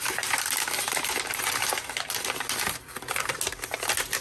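Stiff white wrapping paper crinkling and rustling as it is unfolded by hand, a rapid, irregular crackle.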